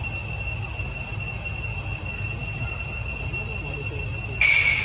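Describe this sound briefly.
Steady, unbroken high-pitched insect drone.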